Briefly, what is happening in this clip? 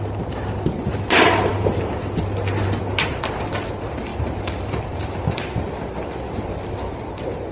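A ridden horse's hooves on the sand footing of an indoor arena: scattered muffled footfalls and clicks as it passes.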